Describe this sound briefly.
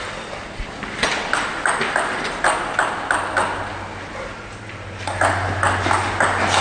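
Table tennis ball clicking sharply off bats and the table in quick rallies.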